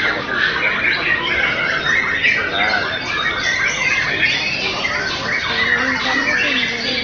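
Many caged canaries singing at once: a dense, continuous mix of rapid chirps and trills.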